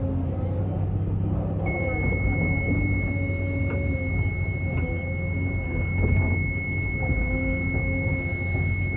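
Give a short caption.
Cat 325D excavator's six-cylinder diesel engine and hydraulics working under load, heard inside the cab: a steady low drone with a wavering hydraulic whine.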